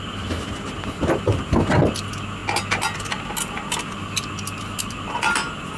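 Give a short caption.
Irregular light metal clicks and clinks as the washer and bolt are fitted onto a Makita circular saw's blade arbor and tightened with a ratchet wrench.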